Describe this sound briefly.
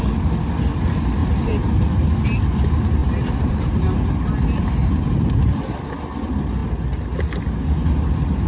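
Wind rumbling on the microphone over the running engine noise of a boat moving across open water.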